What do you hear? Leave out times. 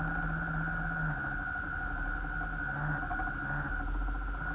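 RC boat's motor running, its low hum stepping and arching up and down in pitch again and again, under a steady high whine.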